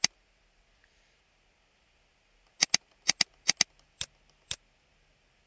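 Computer mouse button clicking: two quick clicks just after the start, then, after a pause of over two seconds, a run of about eight clicks, several of them in close pairs.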